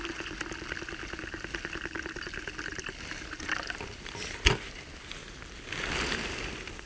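Liquid pouring from a stainless steel thermos into its cup lid: a steady gurgling pour lasting about four seconds. A single sharp click comes a little after four and a half seconds in.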